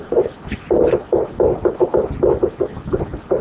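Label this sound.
knocking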